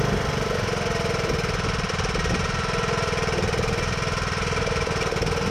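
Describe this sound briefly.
Huskee riding lawn tractor's single-cylinder engine running steadily on its first test run after its carburetor was cleaned and refitted.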